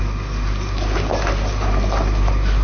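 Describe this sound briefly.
Balloon whisk beating a thick mix of egg yolk, sugar and cornstarch in a ceramic bowl to work out the lumps: a soft, quick patter of the wires through the batter, with a couple of sharper clicks against the bowl.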